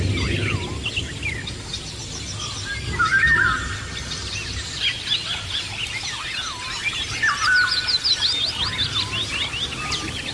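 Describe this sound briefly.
Small birds chirping and singing: repeated short whistled phrases and trills, many overlapping calls.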